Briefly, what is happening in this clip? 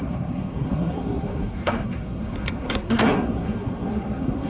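Flower stems and foliage rustling softly as they are tucked into an arrangement, over a faint steady background hum.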